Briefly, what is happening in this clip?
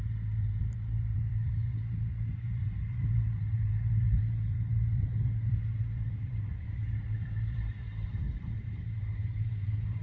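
Diesel semi truck pulling a tanker trailer, a low engine rumble that grows louder as the truck approaches.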